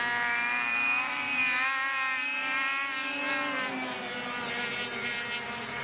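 Several racing snowmobiles accelerating hard down a drag strip, engines at high revs with their pitch wavering. The run opens with a loud launch, and the sound rises again near the end.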